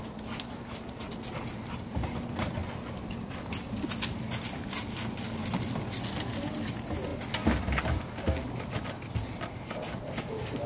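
Irregular scuffs, crunches and clicks of puppies' paws and footsteps on gravelly dirt, busiest in the middle.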